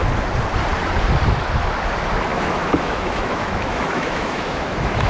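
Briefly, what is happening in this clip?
Steady rushing of river whitewater churning around a canoe running a rapid, with wind buffeting the microphone in low rumbles.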